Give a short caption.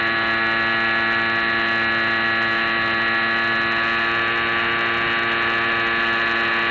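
Small electric motor and propeller of a HobbyZone Champ RC airplane in flight, a loud steady whine that holds one pitch, picked up close from a keychain camera mounted on the airframe.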